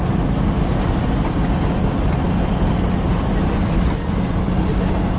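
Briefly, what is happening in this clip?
Off-road vehicle driving, its engine running steadily under loud rumbling road and wind noise.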